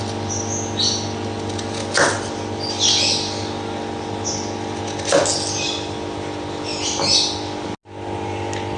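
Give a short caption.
Kitchen knife peeling jicama: repeated short scraping strokes of the blade through the skin, with occasional sharp knocks of the knife on a wooden cutting board.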